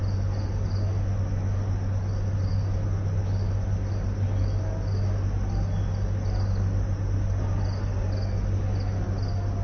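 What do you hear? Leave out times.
Steady low hum.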